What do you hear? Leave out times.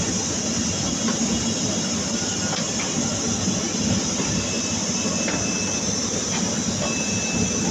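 Rotary PET-bottle washing, filling and capping machine running.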